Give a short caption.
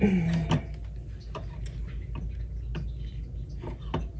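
Scattered light taps and clicks from rocks and paint cups being handled on a work table, over a steady low hum.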